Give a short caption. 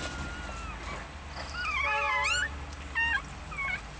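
High-pitched wavering cries of a newborn litter.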